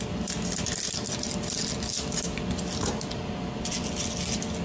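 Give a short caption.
Clear plastic packaging bags crinkling and rustling in short, irregular bursts as pastries are slipped into them and handled, over a steady low hum.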